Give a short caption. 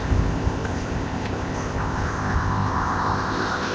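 City road traffic: a steady wash of passing cars and engine rumble.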